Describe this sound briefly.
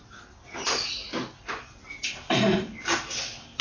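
Close-miked rustling and snapping of raw leafy greens being handled and picked apart by hand, in scattered crackles.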